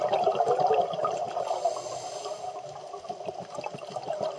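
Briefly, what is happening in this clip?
Scuba diver's own breathing through a regulator, heard underwater: a short high hiss on each inhale.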